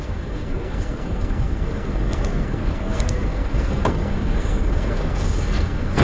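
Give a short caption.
Steady low rumble of room background noise.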